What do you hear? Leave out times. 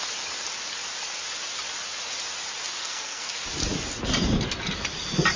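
Steady rain falling.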